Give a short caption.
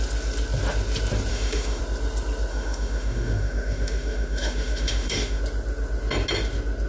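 A handful of light metal clinks and taps.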